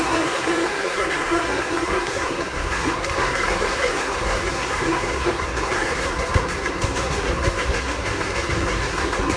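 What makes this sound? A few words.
steam whistle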